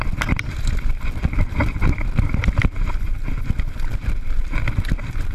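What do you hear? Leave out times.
Mountain bike riding down a rough, rocky trail, heard close up from a rider-mounted action camera: a constant clatter of tyres and frame over stones, with many sharp knocks and rattles.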